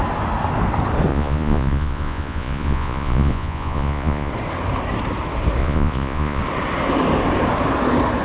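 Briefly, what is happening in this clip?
Wind and road noise on a chest-mounted action camera's microphone while riding a bicycle along a city street.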